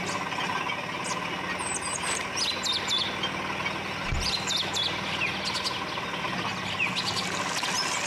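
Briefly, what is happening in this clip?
Birds chirping.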